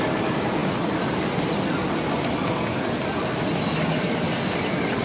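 Steady, high-pitched insect chorus over a low, even rumble of background noise.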